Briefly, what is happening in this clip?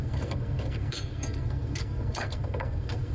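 Fishing boat's engine running steadily, a low drone with a faint steady whine above it, and scattered light clicks and knocks on deck.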